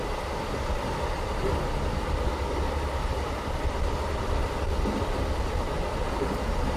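Running noise heard inside a BLS passenger train coach on the move: a steady low rumble of wheels on rail with a faint steady tone over it.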